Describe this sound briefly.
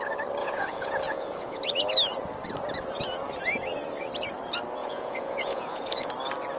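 Many birds calling at once in a steady chorus.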